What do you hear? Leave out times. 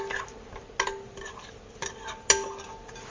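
A metal spoon stirring thick semolina batter in a glass mixing bowl, knocking against the glass about a dozen times with short, ringing clinks.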